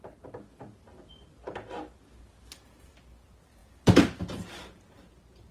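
Small objects being handled on a craft table: light clicks and a rustle, then a sharp knock about three and a half seconds in, the loudest sound, with a brief rustle after it.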